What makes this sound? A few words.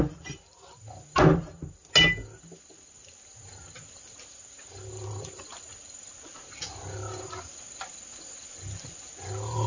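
knocking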